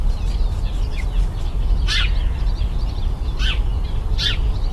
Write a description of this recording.
06:00 Berlin, Tempelhofer Feld